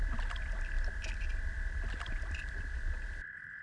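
Underwater sound from a submerged camera: a heavy low rumble with scattered clicks and ticks over a steady high whine. The rumble cuts off about three and a half seconds in, leaving the whine and faint ticking.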